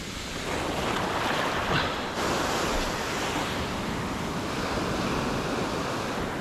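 Surf breaking and foaming wash running up and around the feet in shallow water, a steady rushing hiss, with wind buffeting the microphone.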